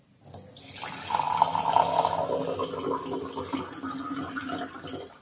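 A drink being poured into a glass tumbler: a steady splashing stream that starts about half a second in and stops just before the end.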